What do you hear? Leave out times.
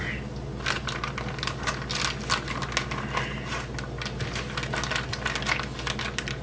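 Bacon frying in a pan.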